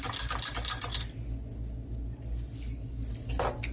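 Wire whisk clicking rapidly against the inside of a ceramic crock as a vinaigrette is whisked, about ten strokes a second, stopping about a second in. A single light knock follows near the end.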